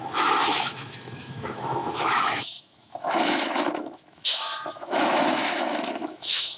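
Water splashing and sloshing in a plastic basin as cockles are scrubbed and rinsed by hand under a running hose. It comes in surges that break off briefly several times.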